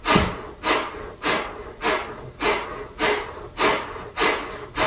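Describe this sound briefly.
A woman doing Kapalabhati (breath of fire).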